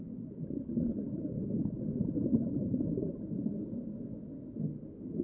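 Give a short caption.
Muffled underwater sound of a scuba diver breathing through a regulator: a continuous rumble of bubbles that swells and fades.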